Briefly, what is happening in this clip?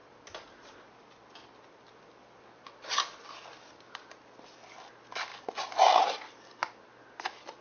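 Fluffy slime being scooped out of a cup with a plastic spoon.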